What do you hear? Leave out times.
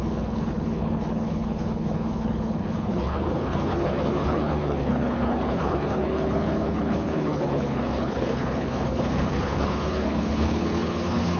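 A 450-horsepower airboat engine and its caged propeller are running under way.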